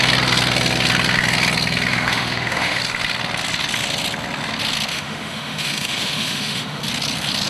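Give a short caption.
Piston engines and propellers of First World War fighter biplanes flying by one after another.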